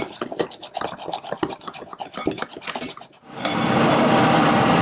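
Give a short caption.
Wire whisk beating pancake batter in a glass bowl: a fast, uneven run of clicks and scrapes against the glass, with a few short pauses.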